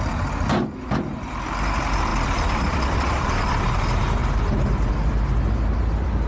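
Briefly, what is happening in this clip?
Dump truck engine running steadily, with about five sharp knocks spread through the first two-thirds.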